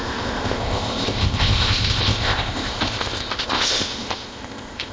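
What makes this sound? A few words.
handling noise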